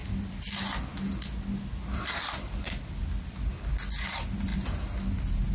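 Backing paper being peeled off strips of adhesive tape on a paper card panel: several faint, short rustles and crackles.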